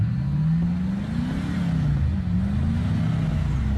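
Ford Bronco II's engine revving up and down under the driver's throttle, its pitch climbing and falling twice, as it works at a slippery off-road obstacle.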